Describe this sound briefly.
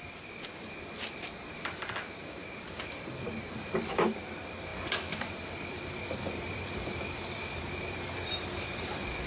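Night ambience of crickets trilling steadily and high, with a few short clicks and knocks from objects being handled.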